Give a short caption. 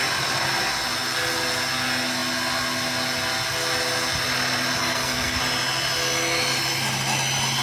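Homemade CNC router's spindle motor whining steadily as its small end mill cuts into fibreboard.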